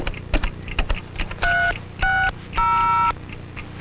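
Buttons clicking on a robot's chest keypad as a number code is punched in, then a string of four touch-tone-like beeps, each two tones at once, the third held longer: the robot's computer running the entered program.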